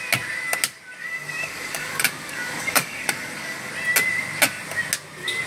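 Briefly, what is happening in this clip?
Sharp plastic clicks and snaps, about ten in all and irregularly spaced, as the glass of a Hyundai Elantra's power side mirror is pressed and worked onto its mount by hand.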